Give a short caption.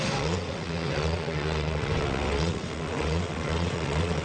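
Allis-Chalmers pulling tractor's diesel engine at full throttle, pulling a sled. Its pitch wavers up and down as the tractor bounces with its front wheels off the ground.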